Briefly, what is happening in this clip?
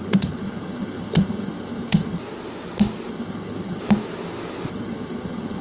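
Galaxy putty slime settling down into its clear plastic tube container, making about seven short, sharp pops at irregular intervals as trapped air escapes around the sides.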